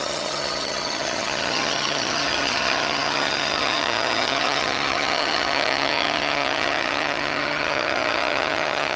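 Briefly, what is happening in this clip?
Wood-Mizer LT40 hydraulic bandsaw mill running steadily while its saw head travels along a white pine cant.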